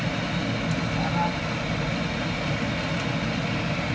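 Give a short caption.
A steady low rumble or hum that runs without change.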